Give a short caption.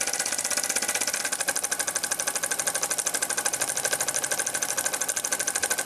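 Unrestored Parken toy steam engine running fast, with a rapid, even beat of steam exhaust and mechanical clatter.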